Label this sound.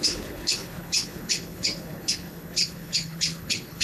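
shrike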